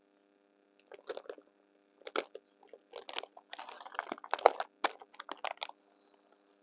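Hands working loose compost and soil around a transplanted pea seedling: gritty, crunchy scraping and rustling in a run of strokes from about half a second in, then another burst near the end.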